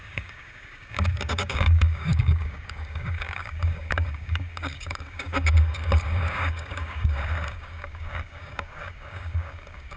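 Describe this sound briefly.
Wind buffeting the microphone of a camera on a moving motorcycle.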